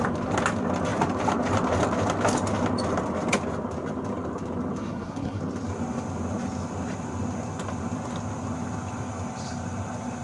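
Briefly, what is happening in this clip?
Sharp top-load automatic washing machine's drive motor starting up and turning the tub through its belt and pulley in spin mode.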